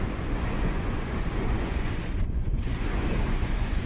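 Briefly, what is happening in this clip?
Wind rushing over the microphone of a camera on a tandem paraglider in flight: a loud, steady buffeting that swells and eases, heaviest in the low end.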